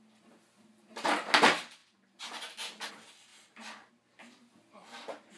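Skateboard ollie on a carpeted floor: the tail snapping down and the board coming back down, a loud clatter about a second in, followed by several softer knocks of the board and wheels.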